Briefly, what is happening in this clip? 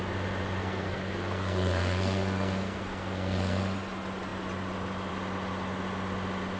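John Deere 9620T tracked tractor's 500 hp diesel engine running steadily under load while pulling a reel disk through the soil.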